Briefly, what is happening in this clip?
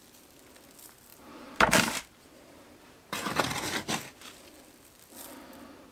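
Dry, gritty material rattling, crunching and scraping against plastic buckets as it is poured out and scooped by hand, in irregular bursts with short pauses between.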